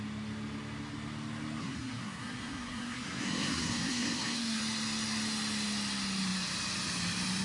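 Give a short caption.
Modified red International Harvester pulling tractor's engine at full throttle dragging a weight-transfer sled down the track, its pitch sagging slowly as the load builds.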